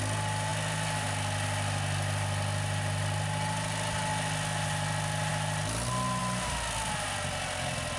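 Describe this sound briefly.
International Farmall 340 tractor engine running steadily.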